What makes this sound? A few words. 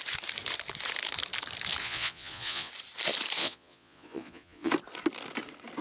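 paper wrapper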